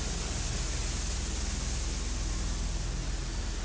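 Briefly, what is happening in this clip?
Steady rush of churned water and spray from a canal passenger boat's wake as it speeds by, over a low steady hum from its engine.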